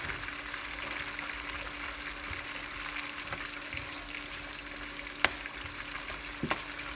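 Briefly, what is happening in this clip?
Onions, tomato and thyme sautéing in oil in a frying pan: a steady, soft sizzle.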